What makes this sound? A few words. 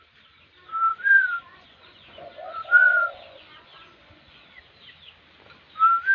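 dove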